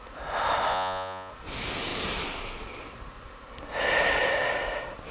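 A woman breathing slowly and audibly, faint: four breaths in and out, each about a second long, with short gaps between.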